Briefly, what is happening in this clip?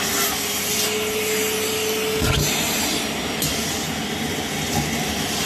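Kärcher WD 6P wet/dry vacuum running with a steady whine, sucking up plastic and tissues, with scattered knocks along the way.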